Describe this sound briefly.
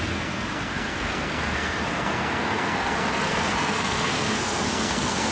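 Class 181 electric freight locomotive hauling a train of tank wagons, with wheels rumbling on the rails.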